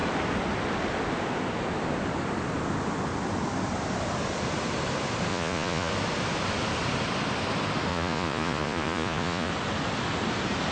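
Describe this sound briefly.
Waterfall's falling water rushing steadily in an even, unbroken hiss.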